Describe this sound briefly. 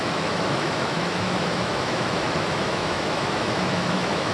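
Mountain stream water running steadily over a gravel and rock bed: a constant, even rush of water.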